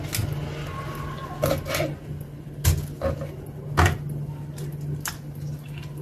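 Raw fish being handled on a wooden cutting board and set into plastic containers: a handful of scattered soft knocks, taps and wet handling noises over a steady low hum.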